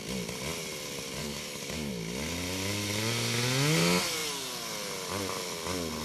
heiligenhaus - am steinbruch - motorsäge
mittags im frühjahr 07, zerteilen von baumscheiben
soundmap nrw: social ambiences/ listen to the people - in & outdoor nearfield recordings